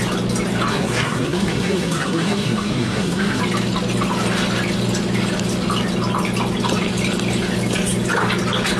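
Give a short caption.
Water dripping and trickling in a small glass tank, irregular light drips and splashes over a steady low hum.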